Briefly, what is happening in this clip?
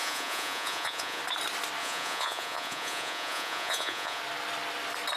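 Irregular light clinks and taps of hard objects striking one another, over a steady hiss.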